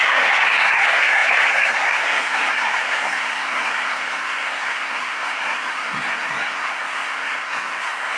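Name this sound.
audience applause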